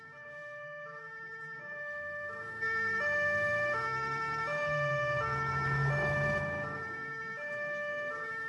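Two-tone emergency-vehicle siren alternating between a high and a low note about every half second, getting steadily louder as it approaches. The low rumble of vehicle engines swells beneath it and is loudest about five to six seconds in.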